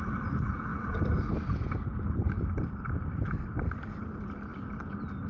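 Wind buffeting the microphone and tyre noise from a bicycle being ridden, a steady rushing rumble with a few small clicks and rattles.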